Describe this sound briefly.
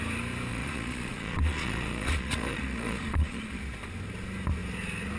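Can-Am Outlander XMR 1000R ATV's V-twin engine running under way, heard from a helmet-mounted action camera.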